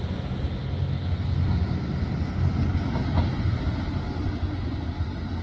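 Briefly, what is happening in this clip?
Trenord ATR 125 diesel multiple unit pulling away, its diesel engine running with a steady low hum over the noise of wheels on the rails, growing gradually fainter as it goes.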